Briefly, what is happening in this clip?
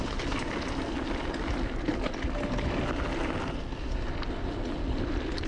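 Mountain bike rolling fast down a gravel track: a steady rush of tyre noise on the loose surface, with many small clicks and rattles from the stones and the bike.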